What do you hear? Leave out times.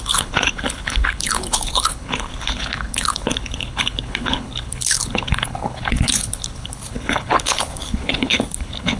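Close-miked chewing of moist dark chocolate cake with chocolate sauce: mouth sounds with many small, irregular clicks running on throughout.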